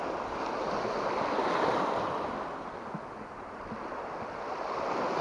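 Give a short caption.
Sea waves washing over a rocky shoreline.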